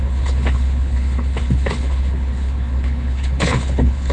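Packaging rustling and crinkling as a new football shirt is pulled out of its packet, in short irregular bursts with the loudest handling a little past three seconds in, over a steady low hum.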